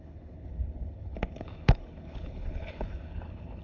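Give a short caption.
Underwater sound picked up through a GoPro's waterproof housing as it is lowered into the sea.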